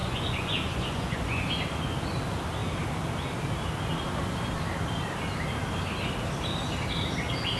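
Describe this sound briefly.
Small songbirds chirping and twittering in woodland.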